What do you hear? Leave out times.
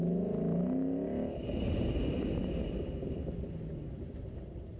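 The 5.0 V8 of a 2012 Mustang GT with a Borla ATAK exhaust, driven hard through an autocross course, revving up and down between corners.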